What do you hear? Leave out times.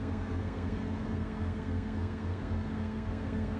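Engines of a 4,200 hp tugboat running steadily while towing a ship, a low rumble with a fast throb.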